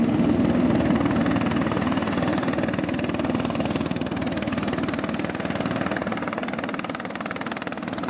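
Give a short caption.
Airbus EC130 B4 single-turbine helicopter with its Fenestron tail rotor, running steadily as it comes in and hovers low over the pad to land.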